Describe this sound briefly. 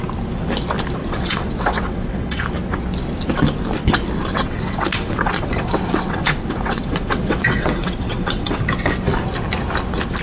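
Close-up eating sounds: chewing and mouth sounds of someone eating an omelet, with a metal fork clinking and scraping on a ceramic plate in scattered sharp clicks.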